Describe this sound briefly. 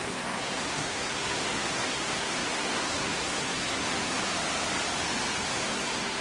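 Potem Falls, a waterfall: a steady, loud, even rush of falling water.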